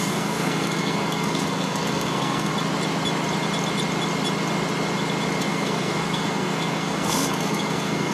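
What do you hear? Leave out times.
Circular sawmill running idle with no log in the cut.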